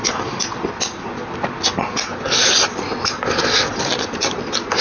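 Close-up eating sounds: wet mouth clicks and lip smacks from chewing, then a couple of hissing sucks as marrow is drawn out of a braised lamb bone held to the lips.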